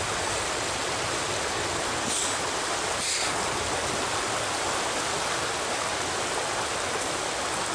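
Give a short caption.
Steady rushing of a mountain river.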